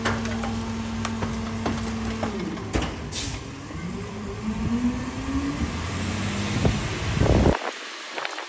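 Garbage truck running: a steady engine hum that shifts about two and a half seconds in and then climbs in a rising tone, with scattered knocks and clanks and a brief hiss about three and a half seconds in. The low rumble cuts off suddenly near the end.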